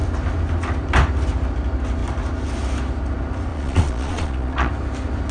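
A replica pulse rifle being handled during disassembly: a few sharp clicks and knocks of its parts, the loudest about a second in and two more later, over a steady low hum.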